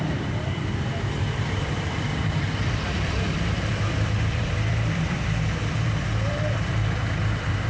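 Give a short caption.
Steady low rumble of an idling diesel vehicle engine, with a faint high whine held above it.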